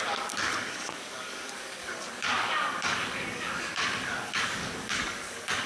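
A basketball bouncing on a hardwood gym floor about six times, starting a little over two seconds in and falling irregularly, each bounce echoing in the gym. The shooter is dribbling at the line before a free throw.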